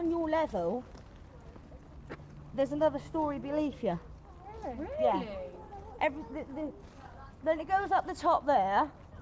Efford Walk One: Efford Fort - Efford Fort
Plymouth, UK, 9 October 2010, 17:54